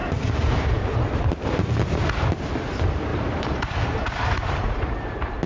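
Aerial firework shells bursting in a professional display: a dozen or so sharp bangs at irregular intervals over a continuous low rumble of further bursts.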